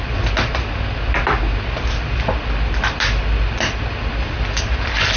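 Scattered clicks and crackles of cellophane wrap and a cardboard trading-card box being slit open with a folding knife and handled. About five seconds in there is a longer crinkling rustle of a foil card pack.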